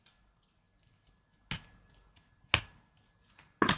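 Tarot cards being handled and dealt from the deck: three sharp card snaps about a second apart, with a few lighter paper ticks between.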